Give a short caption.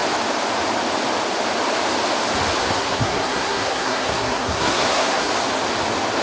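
Heavy storm surf from a tropical storm breaking on a beach.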